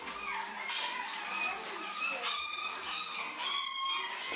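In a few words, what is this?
puppy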